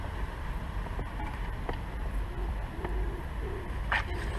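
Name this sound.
pigeon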